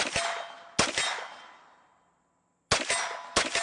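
Four unsuppressed 9mm shots from a Trailblazer Pivot (Pac-9) straight-blowback folding carbine, in two pairs. Two shots come under a second apart, then a pause of about two seconds, then two more. Each shot fades out in a short echo.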